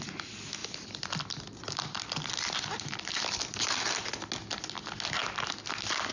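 Trading-card pack wrapper being torn open and crinkled by hand: a run of crackling rustles that grows busier midway and flares again near the end.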